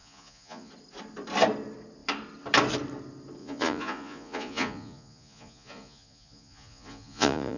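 Broken steel bandsaw blade being worked loose by hand from a Wood-Mizer LT35 sawmill head, scraping and clanking against the metal. There are several sharp metallic clanks that ring on briefly, the loudest about one and a half seconds in, just under three seconds in, and near the end.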